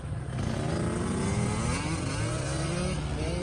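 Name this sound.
dirt bike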